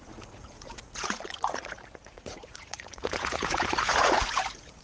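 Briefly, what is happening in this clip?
A dog splashing through shallow lake water, its legs churning the surface.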